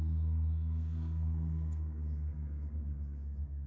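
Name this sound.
propeller engine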